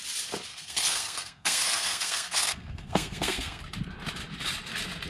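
Aluminium foil crinkling as a sheet is pulled from the roll and spread over a baking pan. About two and a half seconds in it gives way to a wood fire crackling in a metal fire pit, with scattered sharp pops over a low rumble.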